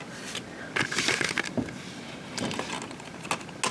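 Plastic clicking and rattling of a DVD being worked off the centre hub of a stacked-disc case: a quick cluster of clicks about a second in, then two sharp clicks near the end.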